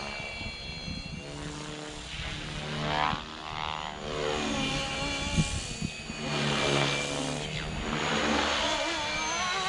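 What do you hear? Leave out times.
FlyWing FW450 V2 electric RC helicopter in flight on a 3S LiPo.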